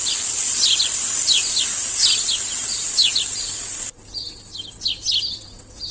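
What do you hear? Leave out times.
A small bird chirping over and over.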